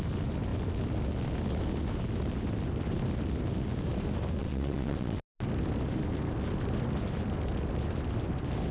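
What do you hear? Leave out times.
Heavy wind buffeting on the microphone.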